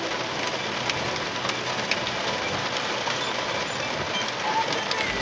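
Heavy rain pelting a car's windshield and roof, heard from inside the cabin: a steady hiss with scattered sharp drop hits.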